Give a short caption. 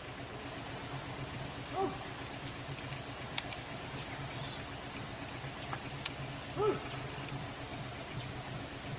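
Insects drone steadily at a high, unbroken pitch, with a few short bird chirps.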